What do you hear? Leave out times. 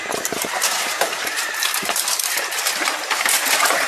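Dry branches and twigs cracking, knocking and rustling as a person clambers through a tangle of deadwood, a string of irregular snaps and knocks.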